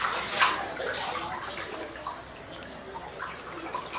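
Floodwater splashing and sloshing around a person's legs as they wade through it inside a house. The loudest splashes come in the first second, then it settles to quieter, uneven sloshing.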